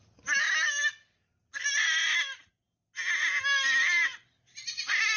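Goat kid bleating in distress, four loud, high, wavering cries in a row, each about a second long, in protest at being tube fed.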